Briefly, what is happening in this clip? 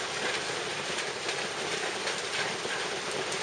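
Hailstones and heavy rain pelting paving stones in a dense, steady hiss peppered with countless small sharp hits.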